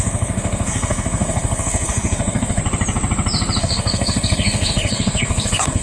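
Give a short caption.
An engine running steadily with a fast, even chugging throb.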